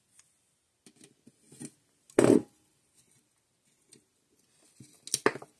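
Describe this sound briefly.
Hands working a nut loose and handling a small fence-charger circuit board and its capacitor on a wooden workbench.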